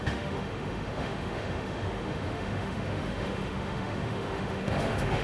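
Passenger train coach running on the rails, heard from its open doorway: a steady rumble of wheels on track, with a sharp knock about half a second in and a louder rattling burst near the end.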